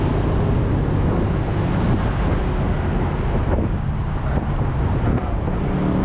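Wind buffeting the microphone over the steady engine and road noise of a moving vehicle.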